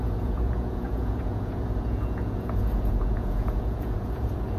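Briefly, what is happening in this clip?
A steady low rumble.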